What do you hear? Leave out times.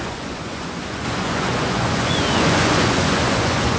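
Sea surf washing on a beach.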